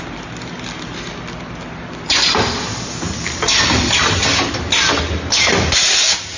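Pillow-type sanitary pad packing machine running with a low hum, broken by a run of loud hisses of compressed air from its pneumatics between about two and six seconds in.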